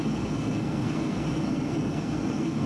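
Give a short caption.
Steady low rumble of a Boeing 777-200's Rolls-Royce Trent engines at taxi power, heard from inside the passenger cabin as the airliner taxis after landing.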